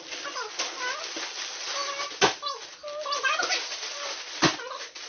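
Plastic bags of Lego pieces crinkling and rattling as they are handled and opened, under children's voices. Two sharp knocks stand out, about two and a half and four and a half seconds in.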